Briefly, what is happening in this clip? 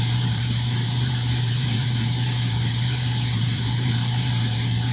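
A 2-ton upflow air handler's blower running steadily on high cooling speed, with a TrueFlow flow grid fitted in place of the filter: a constant low hum under an even rush of moving air.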